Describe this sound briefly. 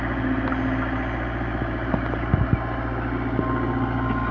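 SDLG crawler excavator's diesel engine running steadily while it digs wet mud. Scattered short, sharp knocks and clanks from the working machine come through the whole time.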